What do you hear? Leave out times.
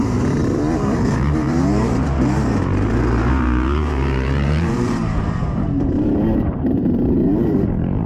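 Yamaha YZ125X two-stroke dirt bike engine ridden hard, its pitch rising and falling over and over as the throttle is opened and closed.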